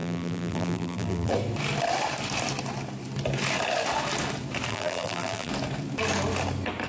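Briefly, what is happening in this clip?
Ice cubes being scooped and tipped into tall plastic cups, clattering and rattling in several bursts of sharp clicks.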